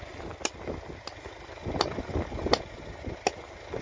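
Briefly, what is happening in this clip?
Tractor engine running steadily.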